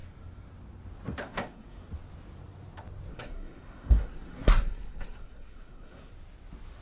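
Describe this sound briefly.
A door being opened.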